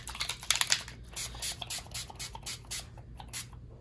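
Distress Oxide pump spray bottle being sprayed onto paper in a rapid run of short bursts, each a quick click and hiss, thinning out near the end.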